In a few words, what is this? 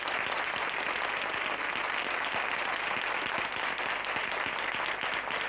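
audience applause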